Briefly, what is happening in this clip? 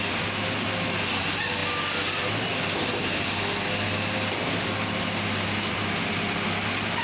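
Heavy truck's diesel engine running steadily: a continuous low drone with a steady hum.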